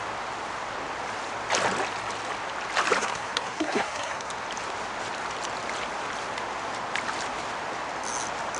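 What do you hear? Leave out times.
River water running steadily at the bank.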